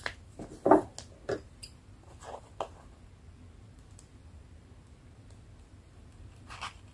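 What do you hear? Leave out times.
Clear plastic sticker sheets crinkling and rustling as they are handled and sorted by hand, in short irregular bursts.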